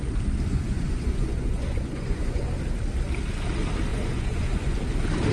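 Steady low rumble of sea and wind on the microphone, with waves washing against shoreline rocks. A splash at the water's edge about five seconds in, as the hooked fish is lifted out.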